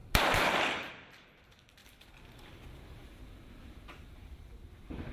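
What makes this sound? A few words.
pistol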